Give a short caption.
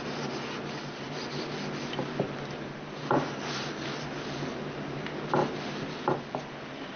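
Hand wiping and scrubbing of a mahogany tabletop with an acetone-soaked rag, a steady rubbing hiss on wood. About a dozen sharp knocks and taps are scattered through it.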